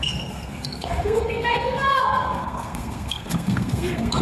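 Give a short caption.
A handball bouncing and thudding on a sports-hall floor at irregular intervals, with indistinct players' voices ringing in the large hall.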